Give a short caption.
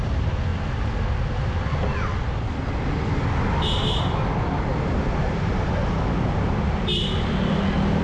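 Road traffic heard from a bicycle on the roadside, over a steady low rumble. A motor vehicle's engine passes close.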